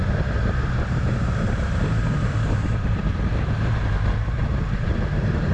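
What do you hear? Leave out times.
Heavy wind rumble on the microphone of a camera riding on a moving motorcycle, with the motorcycle's engine running steadily underneath.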